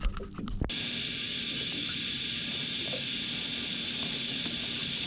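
Two knocks in the first second, then a steady hiss that starts abruptly and holds evenly.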